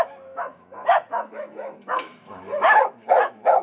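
A dog barking repeatedly, about nine short barks at roughly two a second.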